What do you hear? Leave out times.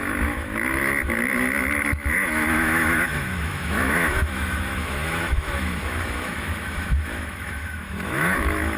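Honda motocross bike's engine, heard from a camera mounted on the bike, revving up and down over and over as the rider accelerates, shifts and rolls off the throttle, with wind buffeting the microphone.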